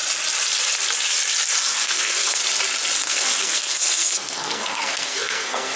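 Katla fish pieces shallow-frying in hot mustard oil in a kadai: a steady sizzle with scattered small crackles and pops, a little quieter about four seconds in.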